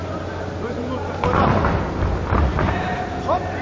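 Dull thuds of bodies dropping onto a grappling mat about one and a half seconds in, with a second thud about a second later, followed near the end by short shouts from voices around the mat.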